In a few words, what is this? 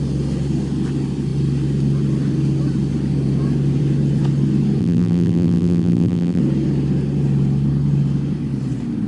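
engine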